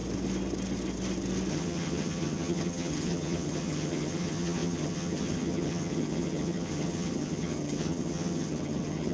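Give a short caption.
Mahindra tractor's diesel engine running steadily under load while it drives a rotary brush cutter (brushhog) mowing tall field grass.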